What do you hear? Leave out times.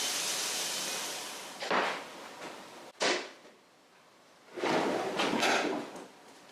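Workshop handling noise.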